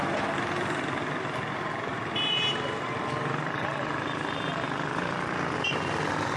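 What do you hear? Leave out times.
Road traffic: vehicle engines running and tyre noise as vehicles pass, with a few brief higher-pitched sounds standing out.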